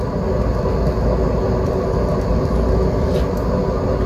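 Steady low background hum with a few faint held tones: the room and recording noise that runs beneath the lecture.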